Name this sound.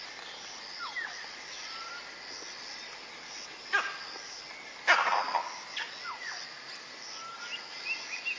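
vervet monkey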